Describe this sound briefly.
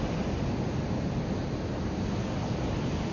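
Ocean surf breaking against a rocky shore.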